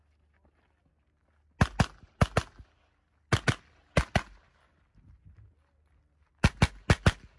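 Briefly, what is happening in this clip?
Pistol fired rapidly during a practical shooting stage, with shots in quick strings separated by short pauses. About seven shots come first.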